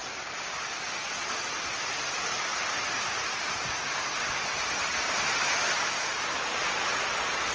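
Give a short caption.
Heavy rain pouring steadily, with the noise swelling and easing as it comes down harder in gusts.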